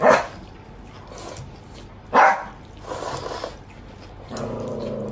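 A dog barking twice, about two seconds apart.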